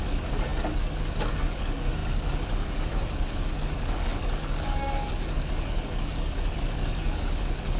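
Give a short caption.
Kobelco SK140 excavator's diesel engine running steadily as the arm and bucket dig, with a few faint clicks of rock.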